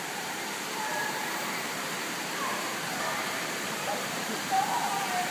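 Steady rush and splash of water from an indoor water-park play structure right after its tipping bucket has dumped, with faint voices in the background.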